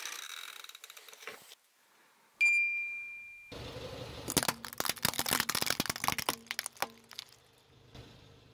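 A single bright ding about two and a half seconds in, ringing and dying away over about a second. Then a car tyre rolls over Christmas baubles and crushes them, giving a run of sharp cracks and crunches of shattering shells.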